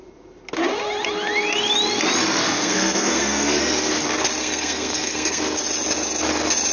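TallyGenicom T6215 line matrix printer starting an all-character test print. About half a second in it starts abruptly with a whine rising in pitch as the print mechanism spins up, then settles into a loud, steady printing rattle with occasional sharp clicks.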